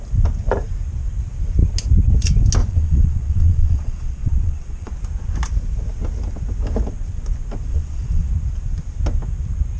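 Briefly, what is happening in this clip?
Fishing tackle and kayak gear being handled.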